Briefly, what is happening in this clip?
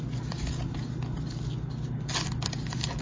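Foil trading-card pack wrappers being torn open and crinkled, with cards handled, in scattered rustles and clicks over a steady low hum.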